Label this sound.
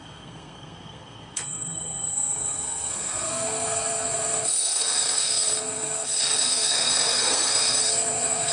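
wood lathe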